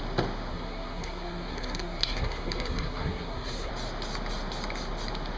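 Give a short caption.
Aerosol spray paint can hissing steadily as paint is sprayed in sweeping passes.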